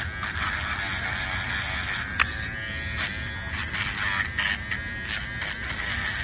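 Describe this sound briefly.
Steady electric buzz, like a small motor running.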